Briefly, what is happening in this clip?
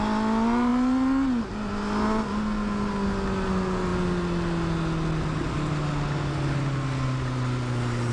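Motorcycle engine running at low revs with a rough rumble.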